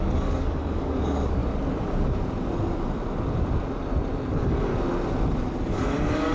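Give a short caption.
Wind rush and road noise while riding an electric dirt bike in city traffic, with motor vehicles passing.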